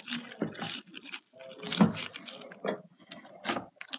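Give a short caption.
Hands squeezing and kneading a sticky lump of homemade shaving-cream slime, giving irregular wet squelches and crackles.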